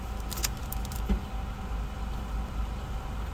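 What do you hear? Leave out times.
Eating a crunchy quinoa chocolate bar from its foil wrapper: a few scattered sharp crackles and crunches from chewing and the handled foil, over a steady low hum in the car cabin.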